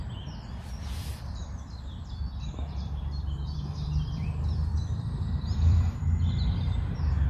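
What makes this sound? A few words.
bird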